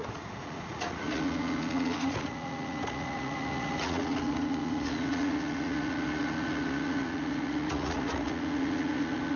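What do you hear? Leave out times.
Hino rear-load garbage truck running with a steady engine and hydraulic whine.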